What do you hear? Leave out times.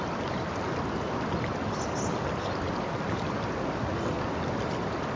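Shallow mountain stream rushing steadily over rocks.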